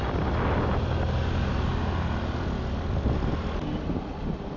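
A vehicle on the move, heard as a steady low rumble of engine and road noise with wind buffeting the microphone.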